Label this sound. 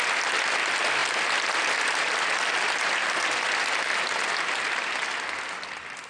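audience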